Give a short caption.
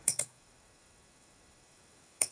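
Computer mouse clicks in near silence.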